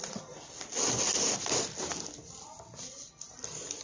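Brief rubbing and rustling noises, as of bodies and clothing moving against something close to the microphone, loudest about one and a half seconds in and then fainter.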